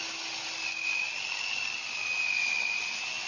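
Electric angle grinder with an 11.5-inch chainsaw attachment running under load, its chain cutting through a log: a steady high motor whine, wavering slightly in pitch, over the rasp of the chain in the wood.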